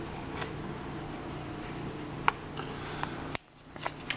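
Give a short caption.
A steady low hum with a few light, scattered clicks and taps from a measuring spoon and crock pot, as poultry seasoning is sprinkled over raw chicken breasts.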